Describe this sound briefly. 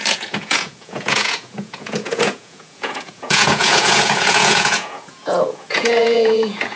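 Coins clinking and clattering against each other and the plastic bricks of a homemade Lego coin pusher, in three bursts of rapid metallic clicks.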